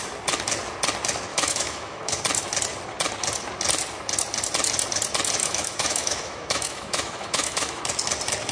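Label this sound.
pistol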